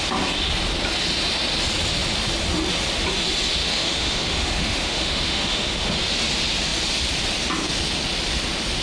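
Duck breasts and hearts sizzling in butter on a flat-top griddle, a steady hiss, with a few light clicks of metal tongs as the pieces are flipped.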